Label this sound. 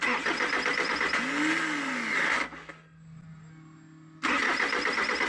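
diesel engine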